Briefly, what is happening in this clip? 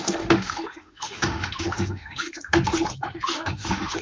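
All-grain mash in a fermenter being stirred vigorously: the liquid sloshing and churning.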